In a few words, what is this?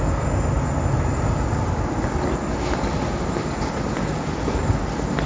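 room ambience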